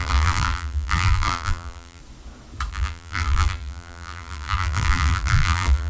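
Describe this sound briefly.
Computer keyboard typing.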